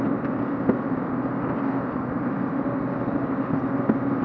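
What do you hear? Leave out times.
Hyundai hydraulic excavator's diesel engine running steadily as the bucket digs into soil.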